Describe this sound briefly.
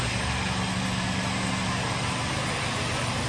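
Mega truck's engine running loud and steady, with a constant low hum.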